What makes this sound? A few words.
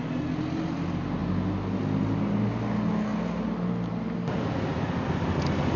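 bus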